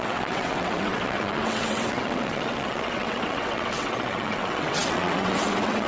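City street traffic with buses or trucks running, a steady engine hum whose pitch rises near the end, and a few short hisses of air brakes.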